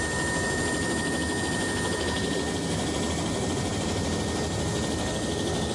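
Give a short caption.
Helicopter running on the ground: a loud, steady engine and rotor noise with a high whine.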